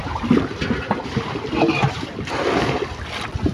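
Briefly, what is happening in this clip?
Water splashing and dripping as a wet fine-mesh net is hauled by hand out of a lake into a wooden boat, with irregular splashes and knocks.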